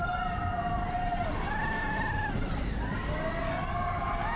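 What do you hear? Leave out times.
Several riders on the Expedition Everest roller coaster screaming and yelling in overlapping held, gliding cries over the rumble of the train running on its track.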